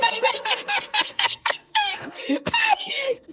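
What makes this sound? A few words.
laughter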